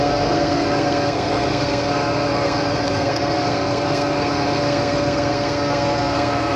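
Portable land dredge running steadily: a loud whining drone with several steady pitches, as its suction hose draws gravel from a dig hole.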